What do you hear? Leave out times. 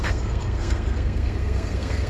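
Steady low rumble of wind on the microphone, with a few faint clicks, likely from hand tools on the moped's rear wheel.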